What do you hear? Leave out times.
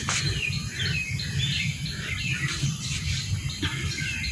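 Outdoor birds chirping over and over, short quick falling calls, over a steady high-pitched insect drone.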